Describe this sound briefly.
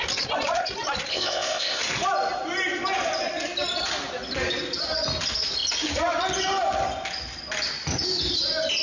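Basketball bouncing repeatedly on a sports-hall floor during play, with players' shouted calls ringing through the echoing gym.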